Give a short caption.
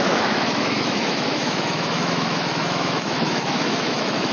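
Steady rush of wind over the microphone of a moving motorcycle, with the engine running faintly underneath.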